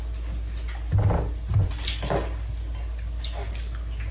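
Close-miked eating: a few bites and crunchy chewing noises clustered between a half and two and a half seconds in, over a steady low hum.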